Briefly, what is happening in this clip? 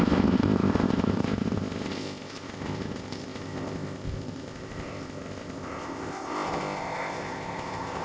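Radio-controlled model T-28 Trojan's engine and propeller running through its approach and landing, the pitch dipping and rising a few times as the throttle is worked.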